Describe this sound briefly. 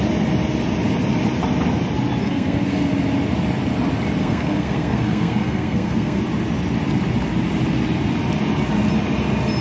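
Boat motor running steadily under a rushing hiss of water and wind.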